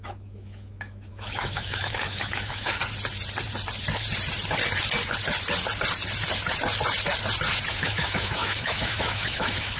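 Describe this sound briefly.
Minced garlic frying in hot oil in a wok.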